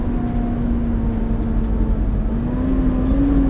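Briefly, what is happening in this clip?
Volvo B7TL bus's engine cooling fan whining with the vacuum-cleaner-like 'hoovering' sound, over the low rumble of the running bus, heard from inside the upper deck.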